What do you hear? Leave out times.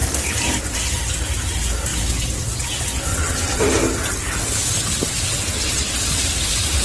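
Jet of water spraying onto a bicycle's rear cassette and chain, rinsing the degreaser off the drivetrain.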